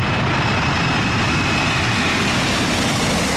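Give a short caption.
Boeing 767's twin turbofan engines at high thrust on departure, with a loud rumble throughout.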